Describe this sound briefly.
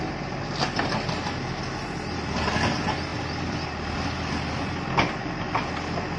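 Terex TLB 740S backhoe loader's diesel engine running steadily while the backhoe bucket digs into rubble.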